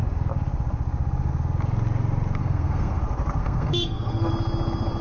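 Yamaha motorcycle engine running at low speed with a steady low throb; about three and a half seconds in, a horn sounds and is held down.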